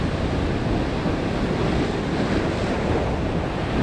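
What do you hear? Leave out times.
Heavy sea surf continuously surging and breaking against shore rocks, with wind buffeting the microphone.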